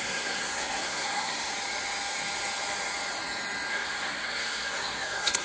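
Electric heat gun blowing hot air steadily onto glue-lined heat shrink tubing to shrink it. Near the end it clicks off and its fan winds down with a falling whine, followed by a knock.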